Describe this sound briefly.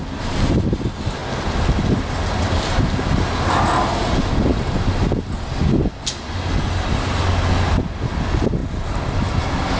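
CSX double-stack container freight train rolling past: steady rolling noise of steel wheels on rail, with an occasional sharp knock from the cars.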